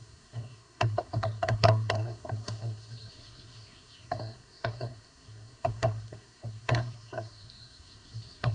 Utena, Lithuania, plastic bottle in wind
plastic bottle hooked on a stick to scare off wild hogs
21 June 2012, 16:40